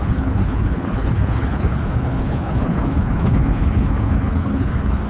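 Wind rumbling on the microphone by a river, with a faint steady low hum underneath. A small bird sings a quick run of high notes from about two seconds in, for about a second.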